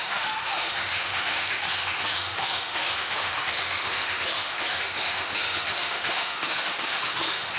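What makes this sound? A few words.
motorcycle engine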